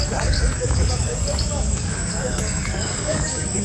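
Footsteps of a person walking on a brick-paved path, a regular soft tread over a steady low rumble on the microphone.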